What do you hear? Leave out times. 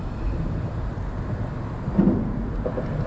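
Wind buffeting the camera's microphone.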